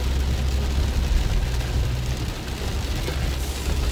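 Interior road noise of a car driving in heavy rain: a steady low rumble of engine and tyres, with an even hiss over it.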